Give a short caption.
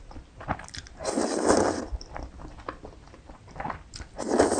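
Close-miked eating of cream pasta.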